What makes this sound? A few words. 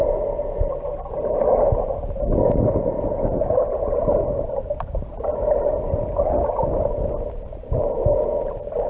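underwater water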